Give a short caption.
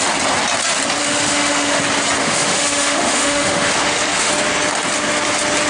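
Hydraulic excavator running under load, its engine hum sagging in pitch now and then, while its scrap grab crunches and tears through a wrecked vehicle's metal body.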